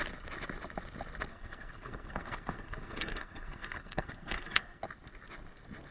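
Mountain bike descending a dirt forest trail at speed: tyres rumbling over the ground, with frequent sharp rattles and clicks from the bike over bumps, the loudest cluster about three to five seconds in.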